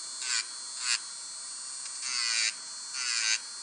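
Electric nail drill with a sanding-band bit running with a faint, steady high whine, broken by four short rasping bursts as the band grinds the edge of a glued-on gel nail capsule, blending it into the natural nail.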